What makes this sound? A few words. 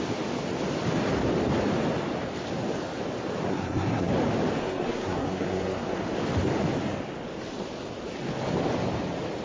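ocean surf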